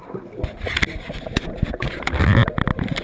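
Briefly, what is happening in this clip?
A scuba diver breathing through a regulator, heard underwater.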